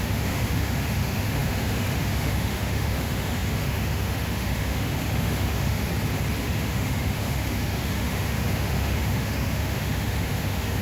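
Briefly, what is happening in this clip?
Helicopter in flight, its engine and rotor making a loud, steady drone with a strong low hum and a faint high whine.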